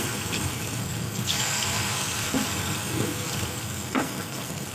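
Battered chicken pieces deep-frying in hot oil in a kadai: a steady bubbling sizzle, with a few sharp clicks, the loudest about four seconds in.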